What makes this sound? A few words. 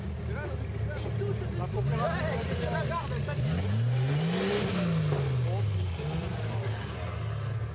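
car engine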